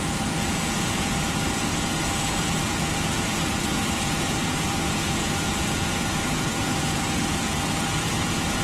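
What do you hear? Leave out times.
John Deere 9520RX tractor's diesel engine running steadily, a constant low drone with a steady whine over it.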